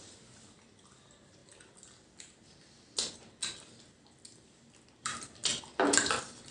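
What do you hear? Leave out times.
Close-up eating sounds: wet lip smacks, chewing and the squish of curried rice and chicken on the bone worked by hand, in short sharp bursts.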